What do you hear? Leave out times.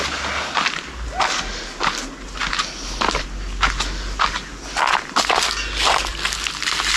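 Footsteps on dry ground strewn with twigs and leaves: an irregular series of crunches and snaps, a few of them sharper and louder knocks.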